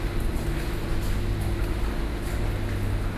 Dàtóng Rd, Danshui District - Crossing walking in the hospital